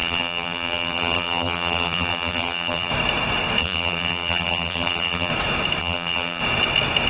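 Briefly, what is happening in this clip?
Steady, high-pitched insect trilling, held in several constant tones over a low hiss.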